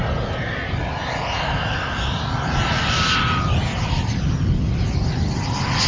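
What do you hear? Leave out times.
Model jet's turbine (a Jet Central Rhino in a 1/6-scale Skymaster F-16) whining in flight. The whine slides down in pitch as the jet passes high over.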